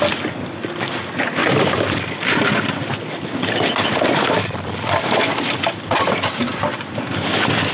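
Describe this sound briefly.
Irregular crackling and rustling of dry leaves, twigs and bamboo, with sharp clicks and a few louder bursts.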